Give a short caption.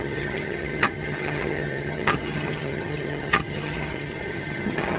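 Onions and masala frying in a large aluminium pot over a gas burner: a steady sizzle and burner hiss.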